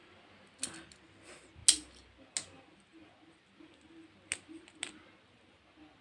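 Plastic and metal Beyblade Burst parts clicking and knocking together as they are handled and taken apart, several sharp clicks with the loudest about two seconds in.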